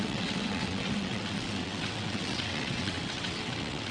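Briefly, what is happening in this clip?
Steady, even hiss of background noise with no voice.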